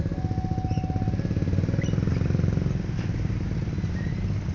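Several small motorcycle and scooter engines running and pulling away together, with a fast pulsing that swells to its loudest midway.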